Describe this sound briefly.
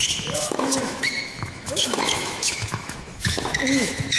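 Tennis rally on an indoor hard court.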